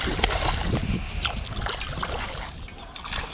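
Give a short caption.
Wind rumbling on the microphone, with irregular splashing as a hooked bluefish thrashes at the surface beside the kayak.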